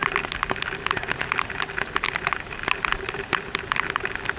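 Raindrops hitting the housing of a helmet-mounted camera: a dense, irregular run of sharp ticks.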